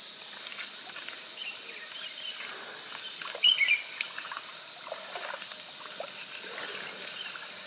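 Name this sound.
footsteps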